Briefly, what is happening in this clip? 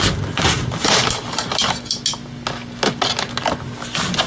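A baby wipe rubbed back and forth over a painted paper journal page, wiping off still-wet teal paint, in a quick run of short rubbing strokes.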